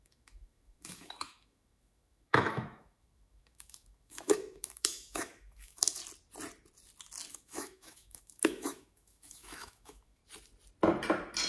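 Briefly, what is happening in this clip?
Glittery store-bought slime being handled, pulled from its tub and stretched by hand, making irregular sticky tearing and crackling sounds with short pauses between them.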